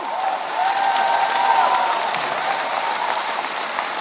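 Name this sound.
applause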